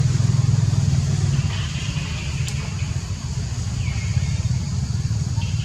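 Low engine rumble that drops off about one and a half seconds in, with a few faint, short high chirps and a single click over it.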